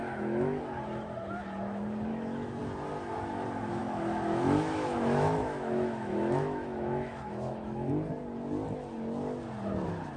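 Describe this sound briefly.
A car's engine revving up and down while its tyres squeal and skid through donuts, the engine pitch rising and falling throughout.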